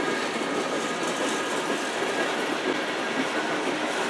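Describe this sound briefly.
Freight cars (covered hoppers and boxcars) rolling past, steel wheels clacking over rail joints with a steady rumble and a thin wheel squeal.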